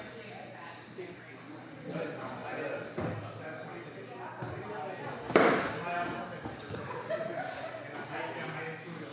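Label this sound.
pool noodle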